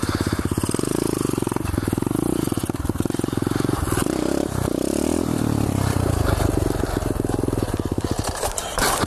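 A 2015 SSR 125cc pit bike's single-cylinder four-stroke engine is running under throttle while being ridden. The pitch drops and changes about three and a half to five and a half seconds in, and the engine is at its loudest in the second half as the front wheel comes up in a wheelie. It falls away just before the end.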